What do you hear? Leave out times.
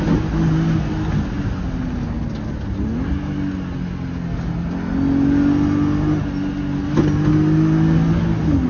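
BMW E36's engine heard from inside the cabin, revving up under acceleration and dropping back again and again as the car pulls out of one bend and slows for the next. A few brief knocks stand out along the way.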